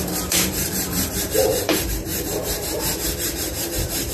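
Braai fire burning in a brick hearth, with a steady crackling hiss and one sharp loud click about half a second in, then a smaller one near two seconds.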